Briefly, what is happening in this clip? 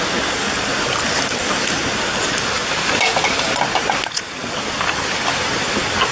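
Steady hiss of a wood campfire.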